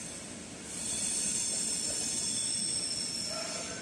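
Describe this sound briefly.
Passenger train wheels squealing on curved track and points over a steady rumble of rolling coaches.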